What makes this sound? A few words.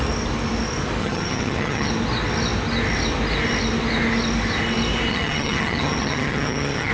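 cricket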